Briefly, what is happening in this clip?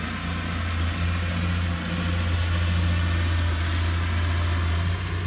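Komatsu D31 crawler bulldozer's diesel engine running steadily with a low hum as the machine pushes dirt.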